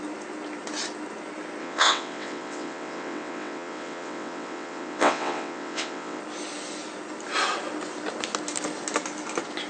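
A ladle clanking against a stainless steel stockpot of soup: one sharp clank about one and a half seconds in, another about four and a half seconds in, and softer scrapes and knocks later, over a faint steady hum.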